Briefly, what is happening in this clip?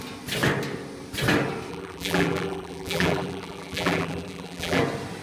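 Cutter on a ball-pen barrel extrusion line chopping the extruded tube to length.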